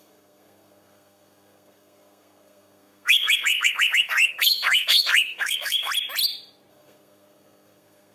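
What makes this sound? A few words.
fairy-bluebird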